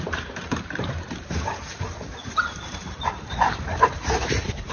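A retriever puppy panting in quick, repeated breaths, with a few short high sounds mixed in.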